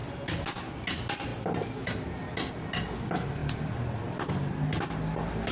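A long butcher's knife chopping mutton on a round wooden log block: sharp, irregular chops, about two or three a second.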